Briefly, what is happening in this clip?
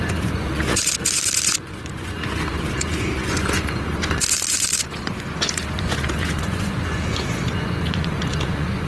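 Low, steady rumble of a Metrolink train creeping slowly out of a train wash.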